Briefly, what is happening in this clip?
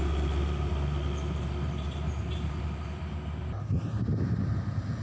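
Heavy trucks' engines running on a hill road.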